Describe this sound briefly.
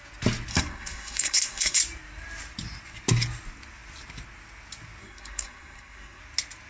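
Automatic wire stripper pliers being handled and shifted on a tabletop.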